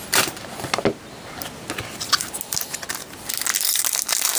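Trading cards and crinkly plastic being handled by hand: a few sharp snaps and taps in the first second, then scattered crackles building to a dense stretch of plastic crinkling near the end.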